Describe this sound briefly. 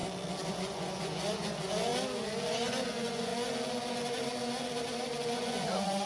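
Several small two-stroke 65cc motocross bikes running together, their engines revving up and down in pitch.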